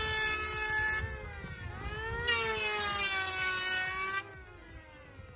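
Electric hand planer shaving the edge of a laminated cabinet panel in two passes. The motor whine dips under load and rises between cuts, then falls away as the motor winds down after the trigger is released.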